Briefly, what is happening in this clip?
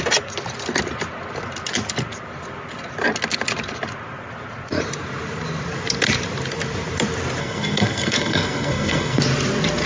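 Plastic interior trim panel of a BMW F10 being pried off by hand: irregular small plastic clicks, creaks and taps as its retaining clips work loose.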